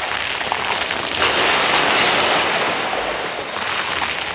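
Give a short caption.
Handfuls of steel nails thrown hard onto a body covered in strong magnets and metal armour: a dense metallic clatter and jangle of nails striking metal and scattering across the floor, with a fresh surge at each throw, one throw after another.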